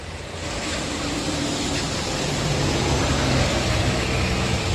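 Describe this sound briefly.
Road traffic on a rain-wet road.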